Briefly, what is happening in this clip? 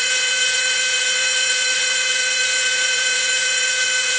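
High-speed grinder with a small abrasive wheel running with a loud, steady high whine while grinding the steel pivot of a clock arbor round and centred.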